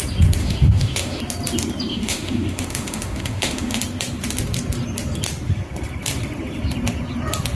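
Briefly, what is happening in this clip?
Wood campfire burning.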